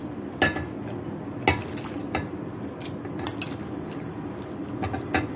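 Light knocks and clinks on a stainless-steel mixer-grinder jar, spread out and irregular, as raw chicken pieces are put into it.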